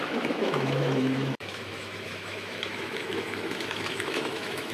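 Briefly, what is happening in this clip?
Bachmann Class 56XX OO gauge model tank locomotive running along the track: a small electric motor whirring with the wheels clicking over the rails.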